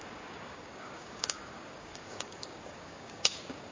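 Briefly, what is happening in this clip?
A crow cawing in several runs of three to six short, harsh caws, with scattered sharp clicks between the runs.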